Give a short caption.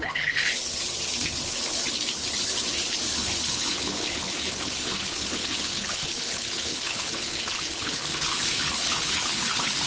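Water running from a bathtub spout into the tub, turned on at a freshly rebuilt three-handle tub/shower valve.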